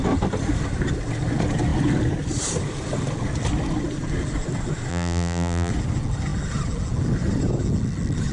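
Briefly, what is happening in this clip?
A boat's engine running steadily.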